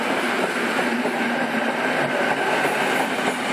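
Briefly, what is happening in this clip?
A PKP class EN57 electric multiple unit passing by on the track.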